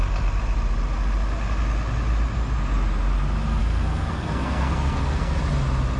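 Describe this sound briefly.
City road traffic: double-decker buses, cars and a lorry passing with a steady, heavy engine rumble.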